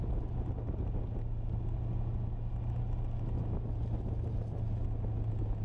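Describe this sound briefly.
Polaris Ranger XP 1000 Northstar UTV's twin-cylinder engine and drivetrain running steadily at low speed over rough field ground, heard inside the enclosed cab.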